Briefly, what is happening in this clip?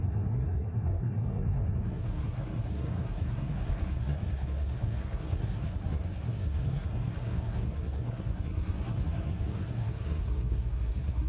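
Steady low rumble of a motorcycle riding in town traffic, heard from a camera mounted on the bike.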